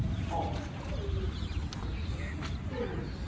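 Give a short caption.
A street dog held on a catch-pole gives a few short whines among scattered clicks and scuffs of handling.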